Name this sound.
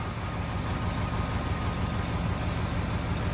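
diesel engine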